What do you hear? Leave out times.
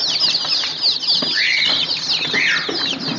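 A crowded flock of five-week-old Golden Misri chicks peeping continuously, many high-pitched peeps overlapping.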